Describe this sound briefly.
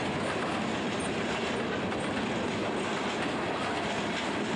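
Freight train's loaded flatcars rolling past steadily, wheels running over the rails with an even, continuous clatter.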